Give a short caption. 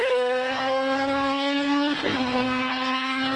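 Several racing car engines at high revs on track, overlapping. Their pitch climbs through the gears with sudden drops at each shift, some notes falling away as cars pass.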